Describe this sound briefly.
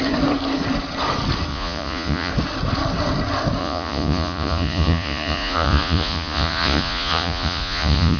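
Mountain bike ridden over a muddy trail, heard from a chest-mounted action camera: wind noise on the microphone, tyres rolling through mud, and frequent knocks and rattles from the bike over bumps.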